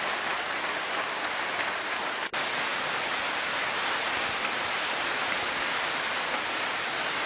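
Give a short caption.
Tropical rain falling steadily on rainforest leaves.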